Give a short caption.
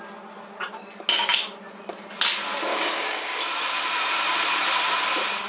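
Wooden joint pieces knocking on a wooden workbench a few times.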